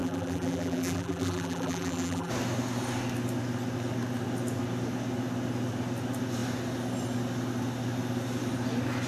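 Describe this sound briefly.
Daewoo washing machine running: a steady low electrical hum with an even hiss over it and a few faint clicks.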